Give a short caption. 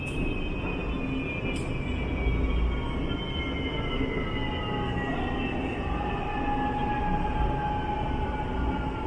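CSR Zhuzhou light rail train slowing to a stop.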